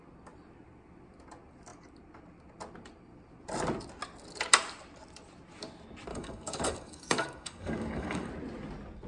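A key working in a room door's lock: after a quiet stretch, keys rattle and a series of sharp metallic clicks sound from about three and a half seconds in, with more clicks and handling near the end.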